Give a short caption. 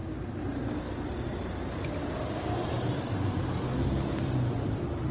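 Pushchair wheels rolling over stone paving slabs and cobbles.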